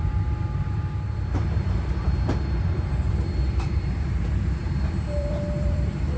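Steady low rumble of a Boeing 787 airliner cabin parked at the gate, with a few faint clicks. Near the end, two long held notes sound, a higher one then a lower one.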